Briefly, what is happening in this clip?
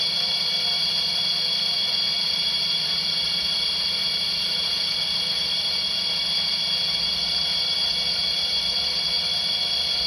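Mikron A 60/0 hob sharpening machine running under power: a steady mechanical whine with several high-pitched tones over a low hum.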